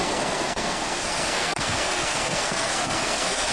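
Steady, loud rushing noise with no distinct events, broken by two brief dropouts about a half and one and a half seconds in.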